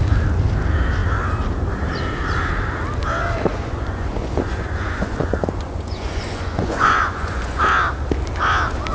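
Crows cawing, a series of harsh calls with three close together near the end, over a low steady rumble. Soft crunches of snow being packed by gloved hands.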